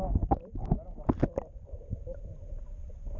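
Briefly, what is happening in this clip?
Muffled underwater sound picked up by a submerged camera: water gurgling and sloshing around it, with voices from above the surface coming through muffled and unclear.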